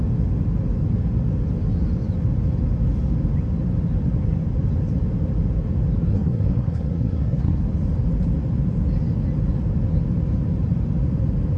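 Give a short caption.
Airbus A320-212 cabin noise in flight: a steady low rumble of engine and airflow noise with a faint steady hum above it.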